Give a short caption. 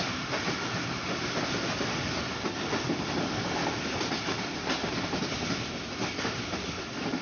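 A moving passenger train heard from inside a carriage: the steady rumble of its wheels on the track, with repeated clicks as they cross rail joints.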